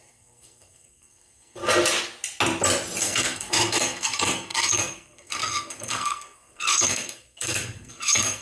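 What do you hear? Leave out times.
Irregular clinks, knocks and rattles of steel tools and sheet steel handled on a steel bench while locking pliers are clamped onto angle iron.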